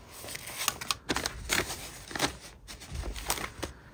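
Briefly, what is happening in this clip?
New clothes and their tags and packaging being handled and shuffled: soft rustling with scattered crackles and a few sharp clicks.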